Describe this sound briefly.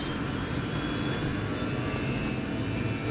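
Cabin noise of a McDonnell Douglas MD-82 rolling along the runway on its takeoff run: its rear-mounted Pratt & Whitney JT8D turbofans running under power, a steady loud rumble with a faint high whine over it.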